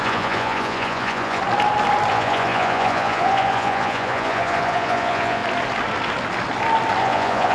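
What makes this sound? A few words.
crowd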